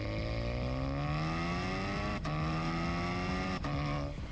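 Stage 3-tuned Škoda Octavia vRS 245's turbocharged 2.0-litre four-cylinder accelerating hard at the exhaust tip, revs climbing steadily. Two quick DSG upshifts, about two and a half seconds in and about four seconds in, each break the note and drop the revs before they climb again.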